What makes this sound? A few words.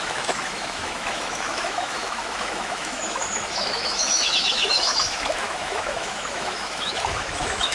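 stream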